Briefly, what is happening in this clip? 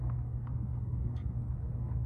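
Rabbits eating from a shared bowl: scattered small crunching clicks of their chewing, over a steady low hum.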